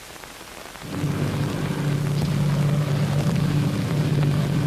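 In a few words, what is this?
helicopter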